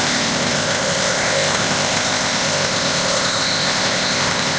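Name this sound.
lawn mower engine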